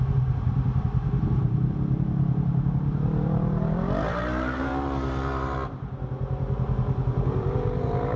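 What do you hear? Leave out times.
Polaris RZR side-by-side engine idling with a steady, rapid pulse.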